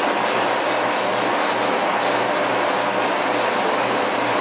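A hand-held pad rubbed back and forth over a wooden newel post: a quiet, steady scrubbing hiss of repeated hand strokes on wood.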